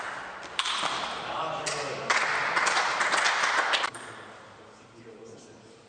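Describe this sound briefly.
Table tennis ball pinging off bats and table during rallies, broken by two loud bursts of spectators shouting and clapping.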